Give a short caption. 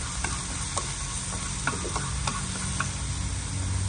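Minced lemongrass and chili sizzling as they stir-fry in an aluminium frying pan, stirred with chopsticks that tick and scrape against the pan. The lemongrass is being fried until golden and fragrant.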